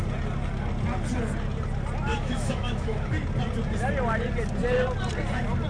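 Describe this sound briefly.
Crowd of spectators talking and calling over one another, with a steady low hum running underneath.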